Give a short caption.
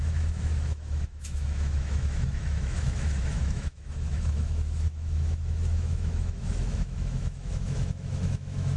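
Vehicle engine heard from inside the cab while driving, a loud, steady deep drone with road noise.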